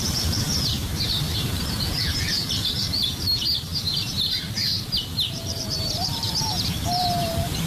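Birds chirping in quick, high, overlapping notes, with a lower whistled note that glides upward then holds, coming in about five and a half seconds in. A steady low rumble runs under it all.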